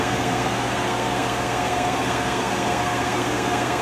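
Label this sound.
vehicle engine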